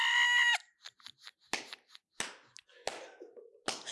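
A woman's high-pitched shriek of laughter lasting under a second, then about four sharp smacks, roughly one every 0.7 s, with faint breathy sounds between.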